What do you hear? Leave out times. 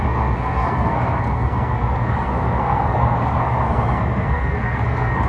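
Cabin noise of a Hokuriku Shinkansen E7/W7-series train running at high speed: a steady low rumble with an even rushing noise over it.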